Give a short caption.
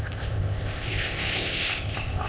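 Cloth rustling and scraping in short bouts as hands press and slide over cotton clothing and a mattress during a Thai stretching massage, over a steady low hum.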